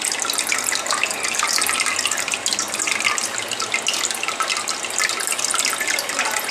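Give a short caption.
A thin stream of water trickling into a shallow ceramic basin of water: a steady patter of small splashes and drips.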